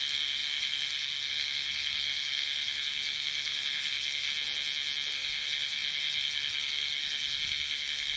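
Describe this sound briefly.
Male bear cicada (kumazemi, Cryptotympana facialis) calling at close range.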